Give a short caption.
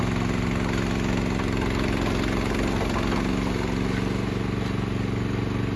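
Wado SX1392 tracked snow blower running steadily while clearing a path.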